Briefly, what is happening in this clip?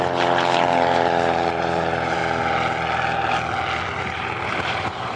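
Propeller airplane flying past low overhead.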